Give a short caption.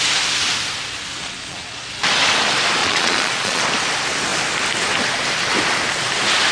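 Small waves washing onto a sandy beach, with wind buffeting the microphone.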